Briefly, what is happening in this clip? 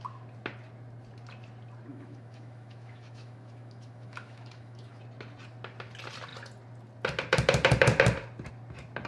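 Water poured from a plastic measuring cup into a plastic mixing bucket.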